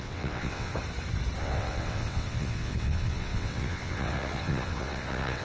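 Uneven low rumble of wind and handling on a handheld camera's microphone while walking, with a couple of faint clicks.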